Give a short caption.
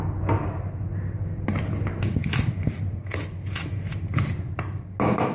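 Metal spoon stirring dry whole wheat flour in a plastic bowl: a run of quick scrapes and taps against the bowl.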